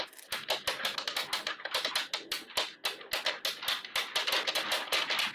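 Small neodymium magnetic balls snapping and clicking together in a rapid run, about five or six sharp clicks a second, starting about a third of half a second in.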